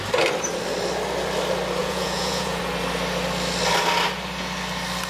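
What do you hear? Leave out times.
Excavator-mounted hydraulic brush cutter spinning its three-blade rotor into brush, with the excavator's diesel engine running steadily underneath.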